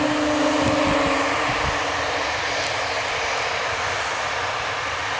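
Embraer E190 jet airliner's turbofan engines howling as it taxis past: a steady rushing jet noise, with a held low tone over it in roughly the first second and a half.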